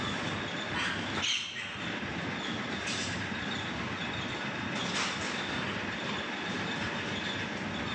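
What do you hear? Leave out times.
Steady, loud din of a pig barn's piglet pen, with a thin high whine throughout and a few brief sharper sounds.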